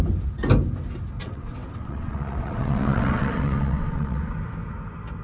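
Two sharp knocks about half a second apart near the start, then a passing car's engine and tyre noise swelling and fading away.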